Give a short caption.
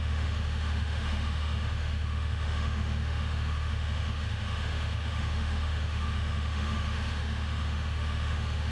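Light single-engine propeller airplane in cruise flight: a steady, unchanging engine and propeller drone with rushing air, heard from a camera mounted outside beneath the fuselage.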